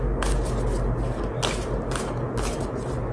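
A tarot deck being shuffled by hand, overhand: cards slide and flick against each other in soft, crisp strokes, a few per second at an uneven pace.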